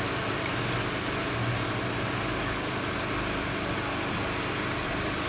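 A truck engine idling steadily, with a low, even hum.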